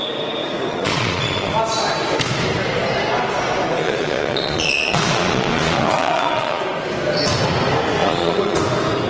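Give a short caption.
Volleyball rally in a large sports hall: repeated sharp smacks of the ball being hit, with players shouting, all echoing off the hall.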